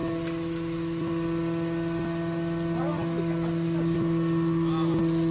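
Hydraulic scrap-metal baler's power unit running with a steady, pitched hum.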